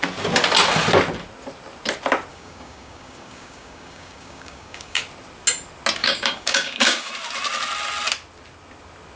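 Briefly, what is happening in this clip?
Husqvarna 150BT leaf blower's 50 cc two-stroke engine being pull-started.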